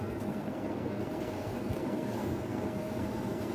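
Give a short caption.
Steady hum of a rolled-ice-cream cold plate's refrigeration unit running.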